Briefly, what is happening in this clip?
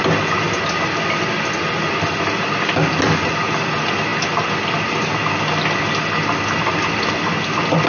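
Kitchen tap running steadily into a stainless steel sink as a bunch of green onions is rinsed under it, with a few sharp knocks.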